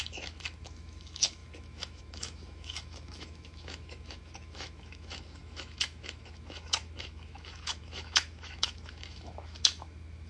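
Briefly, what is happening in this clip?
Close-up crunching and chewing of crisp unripe green mango slices.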